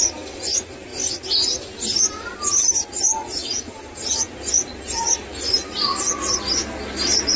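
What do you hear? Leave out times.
Yellow-vented bulbul nestlings begging.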